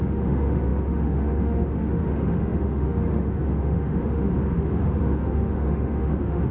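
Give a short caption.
Steady cabin noise of an Airbus A321 in flight: a constant rush of engine and airflow noise, heaviest in the low range, with a few faint steady tones running through it.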